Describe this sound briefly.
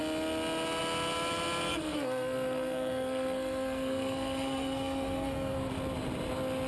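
Onboard sound of a 1970 Chevron B17's 1000cc Formula 3 'screamer' engine at racing revs. The engine holds a high, steady note.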